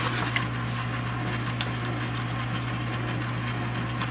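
South Bend 9-inch metal lathe running steadily with an aluminum bar spinning in the chuck. There is a brief rush of noise at the very start and a few sharp light ticks, once about two seconds in and again near the end.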